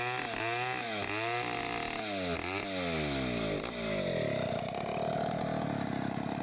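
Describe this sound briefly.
Stihl 070 two-stroke chainsaw cutting through a log, running at high revs throughout.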